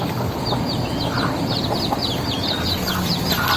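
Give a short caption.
Domestic chicks peeping over and over, many short, high, falling cheeps: the contact calls of chicks left below while the mother hen roosts up in a tree.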